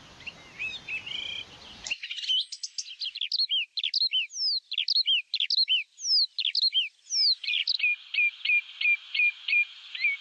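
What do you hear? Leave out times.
Songbirds singing.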